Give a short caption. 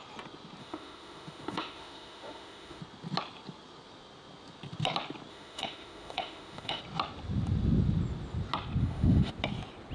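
Kitchen knife slicing eggplant on a wooden cutting board.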